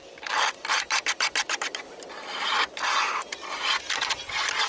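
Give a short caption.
A long fillet knife being sharpened: quick, repeated strokes of the blade along a sharpener.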